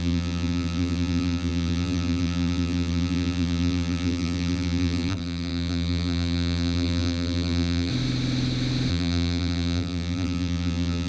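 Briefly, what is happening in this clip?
Cessna 210's flat-six piston engine and propeller droning steadily, heard from inside the cabin in flight.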